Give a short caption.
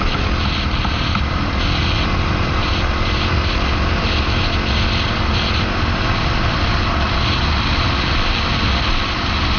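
Honda XR650R's single-cylinder four-stroke engine running at speed on a gravel track, with heavy wind noise on the microphone.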